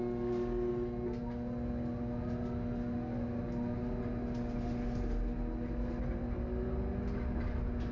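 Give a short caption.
Hakodate city tram, heard from inside the car, pulling away from a standstill.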